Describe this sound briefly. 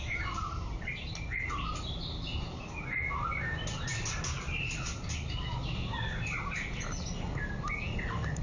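White-rumped shama singing: a long run of quick, varied whistled notes and glides, broken by bursts of sharp high clicks, over a steady low hum.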